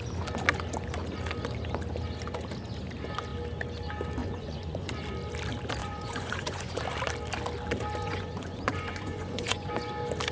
Lake of Piediluco, Umbria, Lapping and Bells
lapping, bells and fishing boat